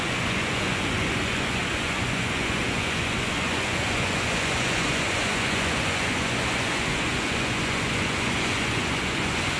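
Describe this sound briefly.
Muddy flash-flood torrent rushing, a loud, steady wash of churning water.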